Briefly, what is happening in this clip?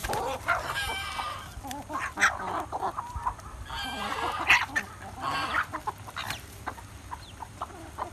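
Flock of chickens clucking and calling as they feed, with many short calls overlapping.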